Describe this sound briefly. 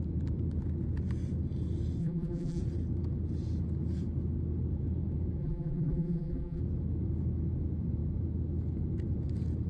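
Loud, steady cabin rumble of a Boeing 737-800 in flight, engine and airflow noise.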